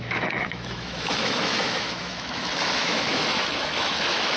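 Small waves lapping and splashing over the rocks at a lakeshore, with wind on the microphone. A brief knock and rustle about half a second in.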